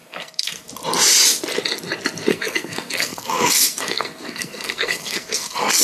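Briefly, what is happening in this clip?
Close-miked eating: irregular wet chewing and crunching.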